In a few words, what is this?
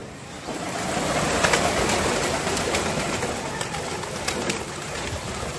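pigeon flock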